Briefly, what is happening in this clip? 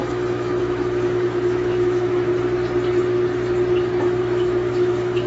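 Aquarium running: a steady electrical hum from the tank's filter or pump motor, with water trickling and dripping.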